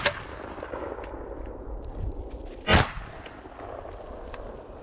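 Two shotgun blasts about three seconds apart. The first misses a running rabbit and the second, fired as it turns broadside, kills it.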